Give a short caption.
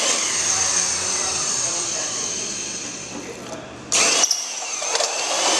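Corded electric hand drill boring out holes in a steel plate, its motor whining with a pitch that wavers as the bit bites and eases.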